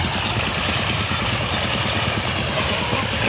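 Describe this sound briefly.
An engine running steadily with an even low drone and no change in speed.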